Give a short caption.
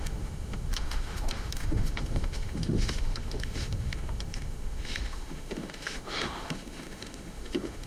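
Wind buffeting the microphone and water lapping against a kayak's plastic hull, with scattered small clicks and knocks.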